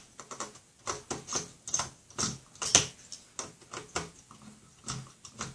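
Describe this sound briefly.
Small Phillips screwdriver turning screws into a laptop's hinge: a run of light, irregular clicks and scrapes of metal on metal and plastic.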